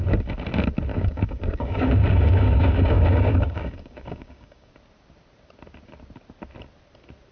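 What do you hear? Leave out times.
River water moving around a submerged camera, heard muffled through it.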